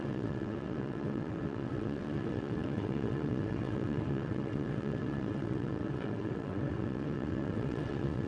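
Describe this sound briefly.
Steady rumble and hum of a car ferry under way, its engines and machinery droning evenly with sea and wind noise over the open bow deck.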